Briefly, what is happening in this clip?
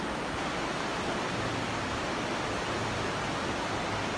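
Fast mountain river rushing over rocky rapids: a steady, even rush of white water.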